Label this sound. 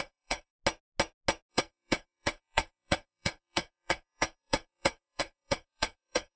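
ticking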